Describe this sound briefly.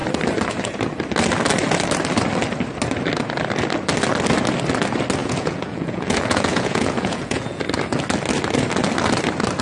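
Fireworks going off in a dense, continuous barrage: many sharp bangs and crackles in quick succession, without a break.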